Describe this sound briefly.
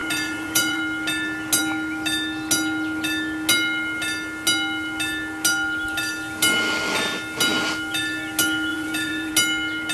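Level crossing warning bell on an AŽD 71 signal, struck in a steady, even rhythm with each stroke ringing on: the crossing is warning that a train is approaching.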